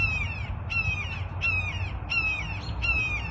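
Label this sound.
bird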